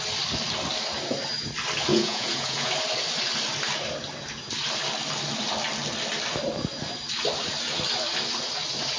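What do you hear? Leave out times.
Water running steadily into a bathtub and splashing over a small dog being washed, a continuous hiss that dips briefly a few times as the stream shifts.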